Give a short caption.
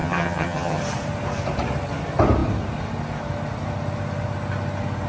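Long-reach demolition excavator's diesel engine running steadily, with a thin steady whine, while debris from the building crashes and clanks down a few times.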